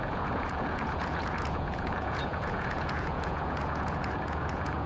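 Heavy rain falling on a flooded street: a steady loud rush with a deep rumble, and many sharp ticks of drops landing close by.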